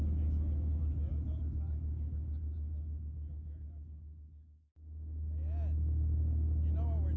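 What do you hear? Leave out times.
Party fishing boat running at speed: a loud, steady low engine drone with wind and rushing water.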